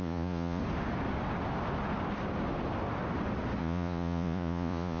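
Jet skis running at speed on open water: a steady engine drone under the rush of water spray and wind.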